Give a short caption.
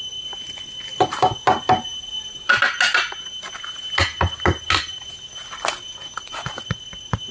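Machete chopping at a bamboo shoot: sharp chops in short clusters.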